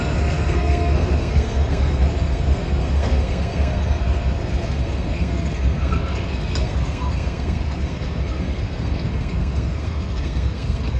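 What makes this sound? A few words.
freight train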